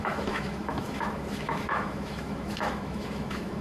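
Metal spoon clinking against a ceramic bowl while stirring a vegetable stuffing: a string of irregular light clinks, roughly two a second.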